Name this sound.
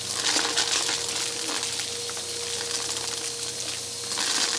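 vacuum cleaner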